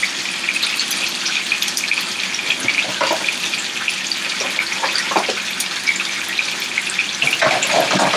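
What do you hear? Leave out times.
Chicken thighs frying in bacon fat in a nonstick pan: a steady sizzle full of fine crackles and pops. A few light knocks and clicks of kitchen handling come through it.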